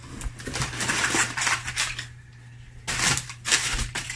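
Crumpled brown kraft packing paper crinkling and rustling as it is pulled out of a cardboard box, in two spells of a second or more each.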